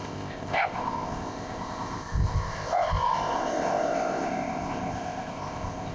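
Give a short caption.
Steady whine of an electric RC model airplane's motor.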